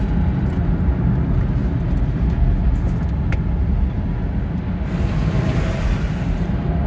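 Car cabin noise while driving slowly: a steady low rumble of engine and road. Past the middle, the tyres hiss on the wet road for about a second and a half.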